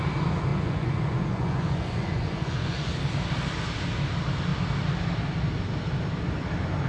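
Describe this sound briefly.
Airbus A320 on final approach, its jet engines at low approach power making a steady rumbling rush.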